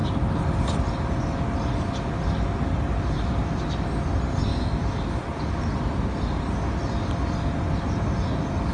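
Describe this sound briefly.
Steady low background rumble with a faint constant hum and a few scattered faint high ticks; no clear kitten calls stand out.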